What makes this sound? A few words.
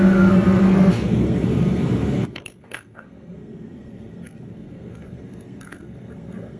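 chuck assembly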